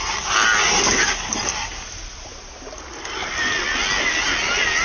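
The small electric motor and gears of an MN99S 1/12-scale RC Land Rover Defender 90 whining as it drives over wet sand. A brief rush of noise comes about half a second in, and a steady, wavering whine runs through the second half.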